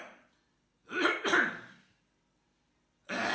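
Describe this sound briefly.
A man coughing in separate fits.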